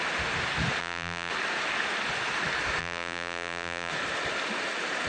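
A river flowing: a steady rush of running water, with a few soft low thumps over it.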